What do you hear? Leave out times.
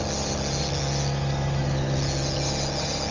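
Boat engine running steadily, a low hum, with a fishing reel being cranked in stretches.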